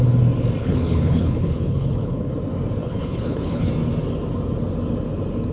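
Steady low road-traffic noise, with a car passing close by at the start and other vehicles swelling past a few seconds later.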